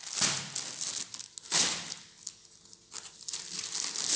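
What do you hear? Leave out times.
Plastic packaging crinkling and rustling as a courier mailer bag and a saree's clear plastic wrapping are handled and opened, in repeated bouts with a few sharp clicks.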